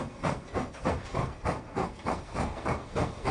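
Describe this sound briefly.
Frisco 1630, a 2-10-0 Decapod steam locomotive, working hard under a heavy freight load.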